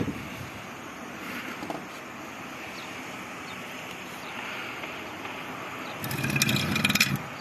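Metal being handled at an air conditioner's outdoor-unit compressor and its pipework: a sharp knock at the start, then about a second of clattering and scraping near the end, over steady background noise.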